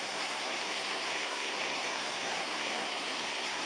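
Water rushing down a fish ladder, a loud, steady, unbroken rush of falling water.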